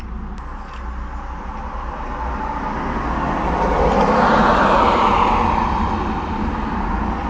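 A road vehicle passing by: its noise swells to a peak about four and a half seconds in, dropping in pitch as it goes past, then fades. Under it is a steady low rumble.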